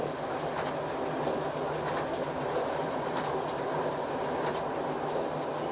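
ALn 668 Breda diesel railcar running at speed, heard from inside its cab: a steady engine hum under the rumble of wheels on the rails, with a higher hiss swelling and fading about every second and a half.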